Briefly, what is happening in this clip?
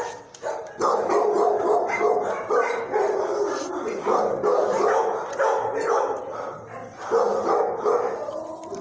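Shelter dogs barking and yipping over and over, almost without pause.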